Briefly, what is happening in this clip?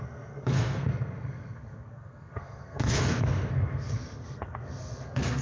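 Aerial fireworks shells bursting overhead: about a dozen sharp booms at uneven intervals, each trailing off in a long rolling echo.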